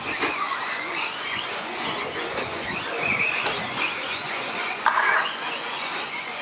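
Electric brushless motors of several RC short course trucks, among them a Losi SCTE with a 3800kv motor, whining as they race, their pitch rising and falling with the throttle. A brief harsh buzz stands out about two-thirds of the way through.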